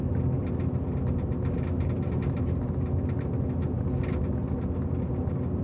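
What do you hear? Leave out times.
Steady drone of a heavy truck rolling at highway speed, heard from inside the cab: engine hum and road noise, with a few small rattles and clicks.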